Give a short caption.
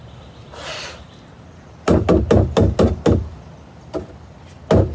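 Plastic dirt cup and filter of a Bissell CleanView vacuum being knocked against the rim of a plastic garbage can to shake the dust out.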